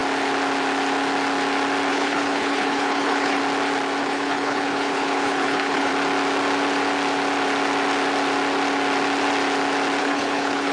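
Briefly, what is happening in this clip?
Jet boat's inboard engine running under way at a steady speed, with a hiss of wind and water over it.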